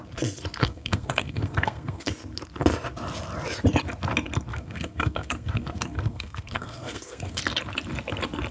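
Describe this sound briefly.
A person biting and chewing pieces of spicy red-sauced food, heard close up: many sharp, irregular clicks of biting and chewing follow one another.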